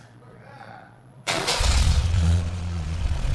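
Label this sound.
truck engine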